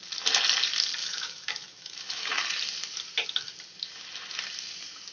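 Peeled, lightly crushed garlic cloves sizzling in hot oil, held in a small steel strainer dipped into a tempering pan, with scattered crackles. The sizzle is strongest in the first half and fades toward the end.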